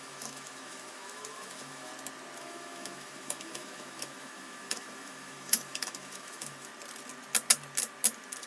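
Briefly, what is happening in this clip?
Plastic housing of a Bosch CNHR22 mixer being handled and fitted back together by hand.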